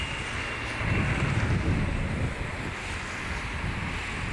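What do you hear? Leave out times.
Distant jet engines of a Boeing 777 airliner running at low taxi thrust: a steady rumble with a faint high whine.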